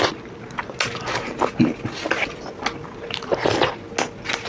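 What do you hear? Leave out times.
Close-miked eating: two people eating spoonfuls of dahi vada, soft lentil dumplings in yogurt, with wet chewing and mouth smacks and spoons clicking and scraping on plates.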